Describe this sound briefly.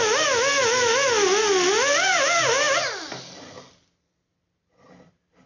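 Air-powered right-angle die grinder with a wire brush whining at high speed against a painted Snapper chain case, stripping the paint, with a loud air hiss; its pitch wavers up and down as the brush is pressed on and eased off.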